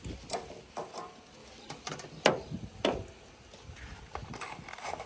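Tractor front loader at work: irregular knocks and clanks, the loudest two about halfway through, over a low engine rumble.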